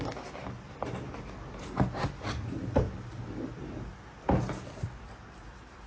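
Handling of a laptop's white packaging tray and its power adapter: soft rustling and scattered light knocks and clicks, with the sharpest knock about four and a half seconds in.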